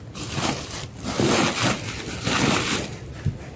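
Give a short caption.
Hands scraping and rustling loose dry earth and brush in several uneven bursts.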